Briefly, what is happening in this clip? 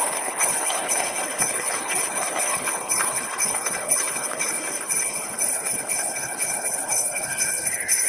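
Sleigh bells jingling in a fast, steady rhythm.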